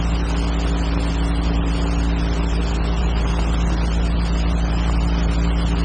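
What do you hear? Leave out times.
Steady low hum with a background hiss, the noise floor of an old film soundtrack, unchanged throughout.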